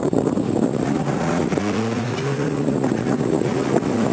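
Off-road SUV engine working under load as it climbs a steep gravel slope; its note swells about a second in and fades again near the end. Wind buffets the microphone throughout.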